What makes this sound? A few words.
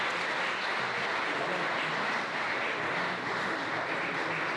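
applause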